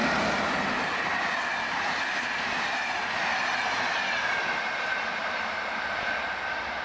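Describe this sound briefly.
Electric locomotive and its passenger coaches passing on the line.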